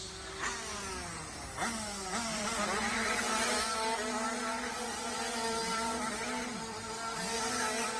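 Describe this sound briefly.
Racing go-kart engines revving, their pitch rising and falling as the karts accelerate and lift off.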